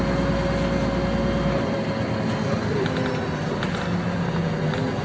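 Inside a moving LiAZ-5292.65 city bus: engine and road noise with a steady drivetrain whine. The deep rumble eases off about one and a half seconds in and the whine fades soon after, with a few light rattles near the end.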